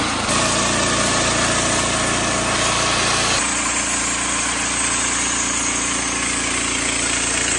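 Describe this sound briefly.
Briggs & Stratton Vanguard 14 HP gasoline engine on a portable band sawmill running.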